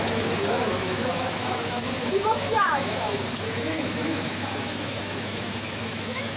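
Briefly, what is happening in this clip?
Heavy cloudburst rain pouring down onto a paved street: a steady, loud hiss of falling rain and splashing water.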